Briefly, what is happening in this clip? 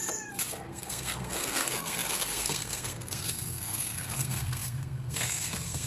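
Thin plastic carrier bags rustling and crinkling as a hand moves goods around inside them.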